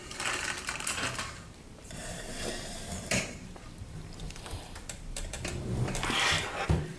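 Rustling and light clatter as a person with a folding walker settles in at a table and chair, with two sharp knocks about three and six and a half seconds in.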